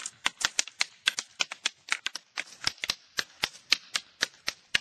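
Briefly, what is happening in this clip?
Escrima sticks clacking against each other in a fast partner drill.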